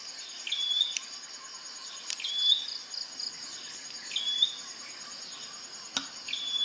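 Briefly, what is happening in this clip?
Insects chirring steadily in a high, pulsing band.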